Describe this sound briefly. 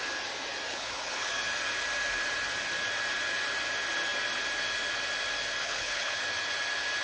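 Handheld hair dryer running steadily as it blows wet hair dry: a constant rush of air with a thin, steady whine from its motor.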